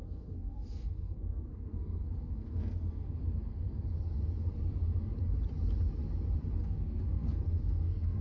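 Low rumble of a car driving on a wet road, heard from inside the cabin, growing louder as it gets under way, with a faint hiss of tyres on the wet asphalt building after about two seconds. A short click about a second in.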